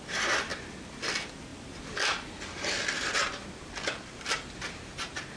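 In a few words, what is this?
plastic fork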